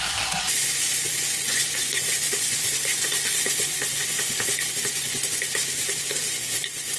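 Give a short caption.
Shrimp, ham and diced bell pepper sizzling with minced garlic in a non-stick frying pan, stirred with a spatula that scrapes and taps on the pan.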